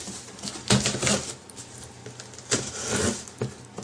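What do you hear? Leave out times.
A large cardboard box being opened by hand: packing tape pulled loose and the cardboard flaps scraped and folded back, in a string of irregular rustles and scrapes.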